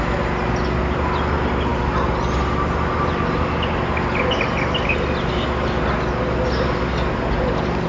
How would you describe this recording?
Birdsong, Traffic Sound, Small village, Crowing sound, Zoom H2n MS +XY